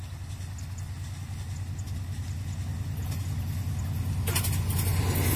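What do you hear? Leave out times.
Passenger train passing close by: a diesel locomotive's engine hum grows louder as it approaches.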